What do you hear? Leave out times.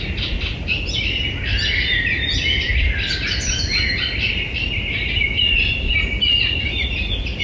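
Several songbirds singing at once, a continuous mix of chirps and warbled phrases, faint, over a low rumble.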